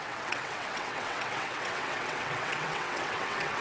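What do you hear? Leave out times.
Sustained applause from the large assembly of parliamentarians.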